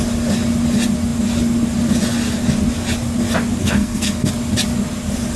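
Art marker tip stroking across paper, a faint scratchy sound of short strokes that come quicker around three and a half to four and a half seconds in, over a steady low hum.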